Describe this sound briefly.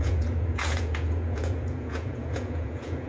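A person chewing food close to the microphone, with scattered crunchy clicks.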